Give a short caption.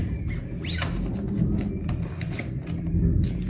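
Scattered light clicks and rustles of makeup products and their cases being handled and put away, over a low steady hum.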